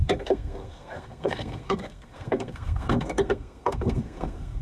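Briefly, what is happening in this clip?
Irregular clicks, knocks and rattles of hands and tools working a part loose inside a car's bare metal door shell, with its trim panel off.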